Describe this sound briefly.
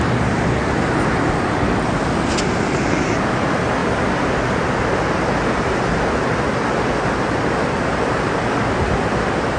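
Steady, even rushing of the Niagara River's white-water rapids below the gorge trail.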